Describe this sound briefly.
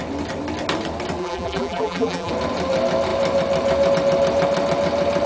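Electric sewing machine stitching a straight-stitch seam through two layers of cotton.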